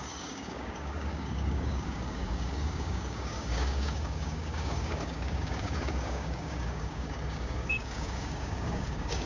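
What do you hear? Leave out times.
Diesel earthmoving machinery and dump trucks working: a low engine rumble that rises and falls, broken by several sharp knocks.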